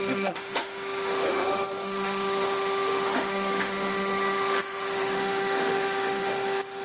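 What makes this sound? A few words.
machine motor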